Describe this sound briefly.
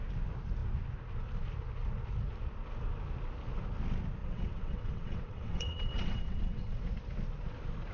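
Wind buffeting the microphone over the rumble of a mountain bike rolling along a dirt trail.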